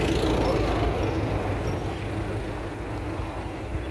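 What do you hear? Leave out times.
A motor vehicle driving past on the street.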